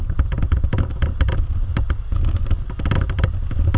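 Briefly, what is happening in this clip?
Jeep Wrangler JL crawling over a rocky off-road trail.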